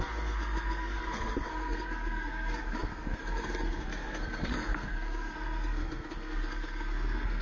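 Dirt bike engine running as the bike rides over a rough dirt trail, with clatter and a few sharp knocks from bumps.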